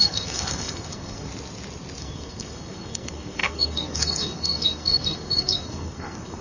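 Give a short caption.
A small bird singing faintly in short, high chirps, in two spells.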